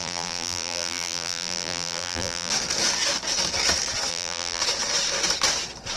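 Latex twisting balloons rubbing and squeaking against each other as they are handled and a knot is wrapped around a twist joint. It is a loud, continuous scratchy rubbing with many small clicks, easing off near the end.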